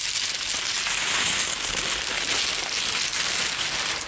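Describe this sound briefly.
Clear plastic protective layer being peeled off vinyl wrap film and bunched up by hand, a continuous crinkling and crackling.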